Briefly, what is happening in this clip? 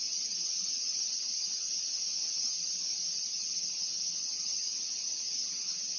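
Cicadas singing in a continuous chorus: a steady, high-pitched hissing buzz with no breaks.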